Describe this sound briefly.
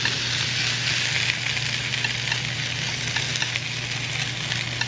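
Sliced onions sizzling in a frying pan.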